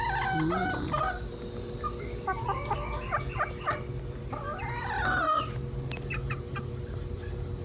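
Hens clucking in three bouts of wavering calls, the last and loudest about five and a half seconds in, with short sharp taps of beaks pecking at food on the ground.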